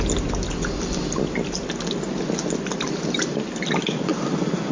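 Soy sauce dripping and dribbling from a bottle onto cubes of raw shark meat in a dish: quiet, scattered small drips and ticks.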